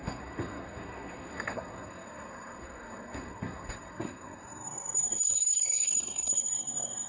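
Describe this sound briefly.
Kumoya 443 electrical test train rolling slowly, with a low steady hum and scattered clicks of its wheels over the rail joints.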